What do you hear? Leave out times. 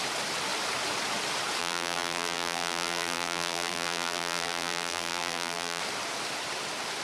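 River in spring flood rushing through rapids, a steady whitewater rush.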